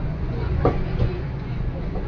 New Taipei City, Taiwan - Traditional markets
6 November 2012, ~11:00